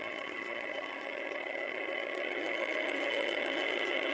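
Simulated diesel engine sound from the QSI sound decoder in an Aristocraft GP40 model locomotive, played through its onboard speaker. It runs steadily and grows louder as the locomotive comes closer.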